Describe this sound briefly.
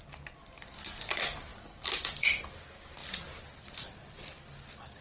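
Adhesive tape being pulled and torn off a desk tape dispenser and pressed onto a thin paper kite sail, with the paper crackling under the hands: a few short rustling tears.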